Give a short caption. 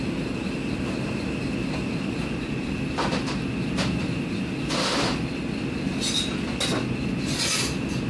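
Glassware and bar tools clinking and knocking now and then as a bartender works, over a steady low hum with a faint high whine.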